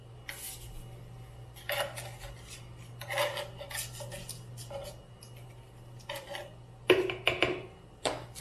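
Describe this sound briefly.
Small plastic measuring scoop scraping and tapping in a tub of supplement powder, with scattered clicks and knocks of plastic containers and lids being handled, over a steady low hum.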